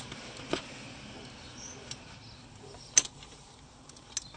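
A few scattered sharp metallic clicks from a wrench being worked on a thermostat housing bolt, the loudest about three seconds in and a quick pair near the end, over a faint low steady hum.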